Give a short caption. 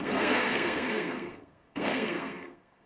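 AEG electric drill, clamped upright in a vice, spinning a foam eyeball on a stick while a pencil marks centred circles on it. The drill runs in four short bursts.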